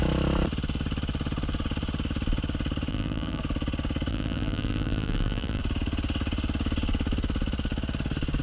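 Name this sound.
motorcycle engine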